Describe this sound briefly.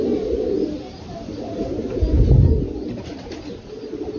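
Domestic tumbler pigeons cooing in low throaty coos, one of them puffed up and bowing in courtship display.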